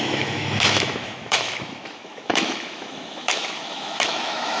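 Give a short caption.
Aerial fireworks going off in the distance.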